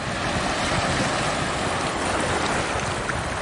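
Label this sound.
ocean waves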